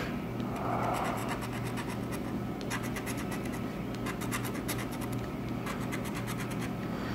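A handheld scratcher tool scraping the coating off a scratch-off lottery ticket in quick, short, repeated strokes, over a faint steady low hum.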